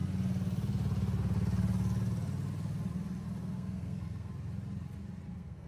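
A motorcycle engine running close by on the street, a low pulsing rumble that is loudest about one and a half seconds in and then fades away.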